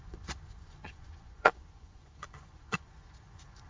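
A few separate sharp metallic clicks and knocks of hand tools being picked up and a socket extension being set onto a bolt in an aluminium 16-valve cylinder head, the loudest about one and a half seconds in.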